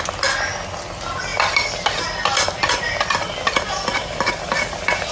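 A steel spoon clinking and scraping against a plate in sharp, irregular taps as powdered spices are knocked off it into a pan, over a low sizzle of hot oil frying ginger-garlic paste.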